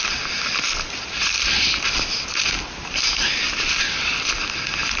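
Footsteps crunching through snow and dry weeds, soft and irregular, about one step a second.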